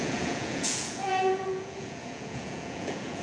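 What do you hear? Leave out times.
Passenger train rolling past at a station platform: a steady rumble and clatter of coach wheels on the rails.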